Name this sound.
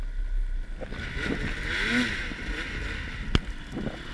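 snowmobile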